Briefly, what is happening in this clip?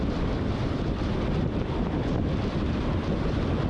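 Steady rush of tyre and wind noise from a car cruising at freeway speed, with no distinct events.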